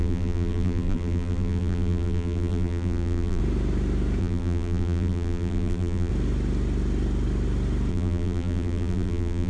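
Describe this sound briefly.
A boat's engine running steadily: a low, even drone that does not change.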